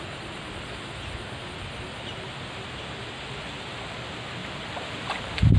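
Steady outdoor background hiss, then a sudden loud low thump with a few clicks just before it near the end.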